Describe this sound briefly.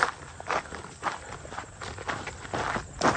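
Footsteps of a hiker walking over a rough, uneven trail.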